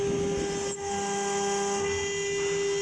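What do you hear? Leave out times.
Acctek 6015 CNC router's two electric spindles running at a steady high-pitched whine while their engraving bits cut shallow grooves into a wood board.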